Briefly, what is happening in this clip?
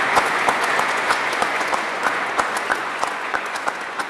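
Audience applauding in a church, breaking out suddenly from silence at the close of a choral piece. The clapping is dense and even.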